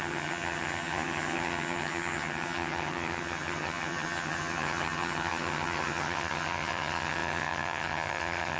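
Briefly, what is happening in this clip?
New Holland T7200 tractor running steadily, driving a PTO-powered stone crusher: a constant engine and machine hum with a steady high tone over it.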